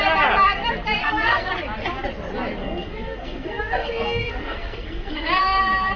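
A group of young children's voices chattering and calling out over each other, with one longer, high call near the end.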